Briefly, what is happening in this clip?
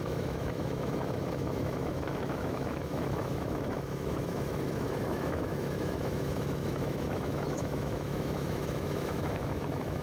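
Motorcycle engine running steadily at cruising speed, with wind and tyre noise from the road.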